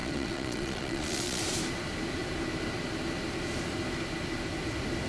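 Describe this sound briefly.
Steady hiss and hum of an idle air traffic control radio feed between transmissions.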